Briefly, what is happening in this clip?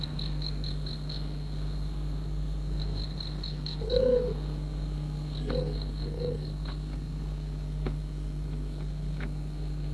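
Night ambience.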